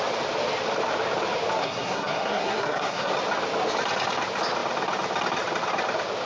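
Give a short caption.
Cabin noise on board a moving Volvo Olympian double-decker bus: a steady hum of the engine and road.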